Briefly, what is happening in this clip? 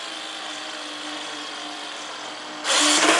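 Cordless drill/driver running steadily under load as it drives a long, thick-shank screw into a pre-drilled wooden board.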